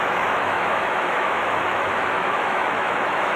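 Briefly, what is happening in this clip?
Steady rushing noise inside a KC-135 tanker's cockpit in flight, the jet engines and the airflow past the fuselage blended into one even roar.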